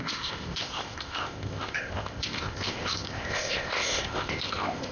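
Close-up wet chewing and lip-smacking from eating rice and curry by hand, an irregular run of short clicks and smacks several times a second, picked up on a clip-on microphone.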